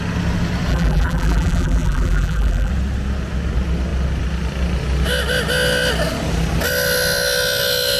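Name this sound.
car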